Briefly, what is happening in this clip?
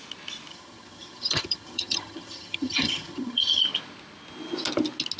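Sparse computer keyboard keystrokes and clicks while code is being typed and edited: a few sharp, irregularly spaced taps.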